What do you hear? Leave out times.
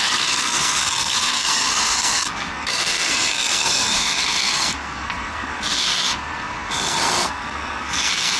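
A turning tool cutting a spinning glued-up wood blank on a lathe.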